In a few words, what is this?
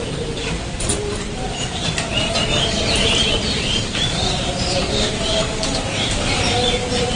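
bird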